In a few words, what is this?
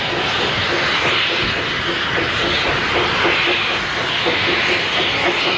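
steam locomotive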